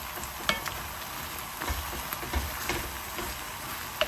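Wooden spoon stirring a simmering tomato and vegetable sauce in an enamelled pan, with a steady sizzle and a couple of light knocks of the spoon against the pan.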